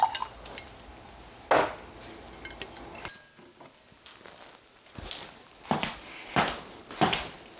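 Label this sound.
pouring liquid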